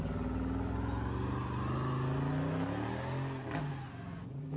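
Car engine revving hard at high rpm while the rear wheels spin in a burnout. The engine pitch climbs over the first couple of seconds, then drops and dips briefly near the end.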